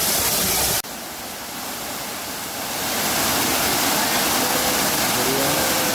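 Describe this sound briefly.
Water rushing down a waterfall, a steady loud rush.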